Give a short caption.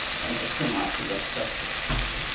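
Chopped onions and tomato sizzling steadily in oil in a cooking pot, stirred with a wooden spoon.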